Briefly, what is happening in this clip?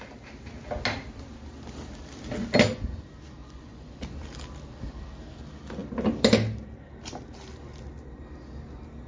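Kitchenware being handled.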